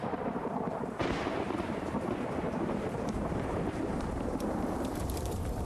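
Thunderstorm: a dense, steady rush of rain with deep rolling thunder that grows heavier toward the end.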